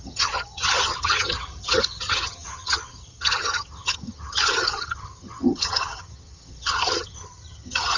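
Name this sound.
hand milking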